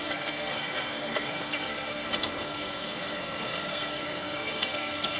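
Steady electrical hum and whine from running computer equipment, several fixed tones, with faint scattered key clicks as a DOS command is typed on the keyboard.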